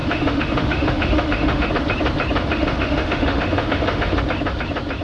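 Marine steam engine running steadily, its moving parts knocking and clicking in a quick, even beat.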